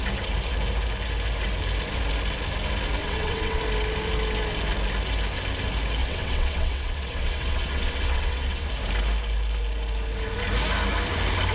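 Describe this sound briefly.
Loud, steady underbody rumble of a vehicle on the move, heard from under the front axle, hunting a suspension noise. A short tone rises and falls a few times over the rumble.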